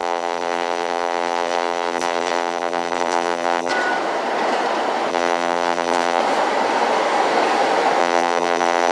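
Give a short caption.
A diesel passenger train running on jointed track.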